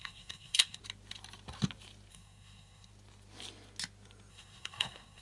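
Small screwdriver working tiny screws in a Mamiya-Sekor C 127mm lens's metal housing: a few light, sharp metallic clicks and faint scraping, the sharpest click about a second in and others about two, four and five seconds in.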